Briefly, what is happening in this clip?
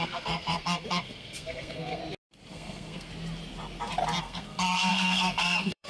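Geese honking: four short honks in quick succession.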